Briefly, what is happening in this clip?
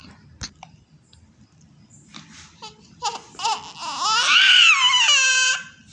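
Newborn baby crying: a few short cries.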